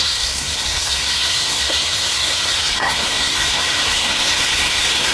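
Hot oil in an electric deep fryer sizzling and bubbling steadily around battered food just lowered into it, with a single click about two and a half seconds in.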